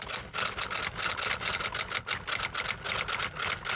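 A fast, slightly uneven run of sharp clacking key strikes, like typing, many per second.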